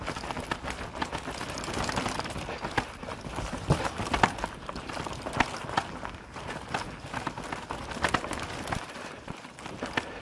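Mountain bike rattling and knocking over rough ground on a descent: irregular sharp knocks over a steady rush of tyre and wind noise, a couple of the loudest knocks about three and a half seconds in.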